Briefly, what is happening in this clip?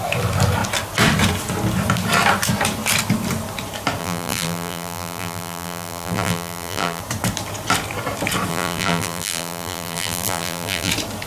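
Plastic K'nex rods and connectors clicking and knocking as the model is handled and pieces are snapped together.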